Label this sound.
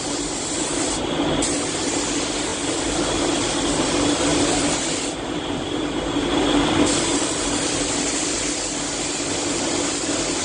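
spray gun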